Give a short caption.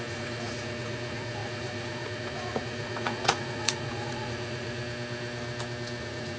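Steady mains hum with a few sharp clicks and taps of a laptop's plastic case and screws being handled as it is opened up.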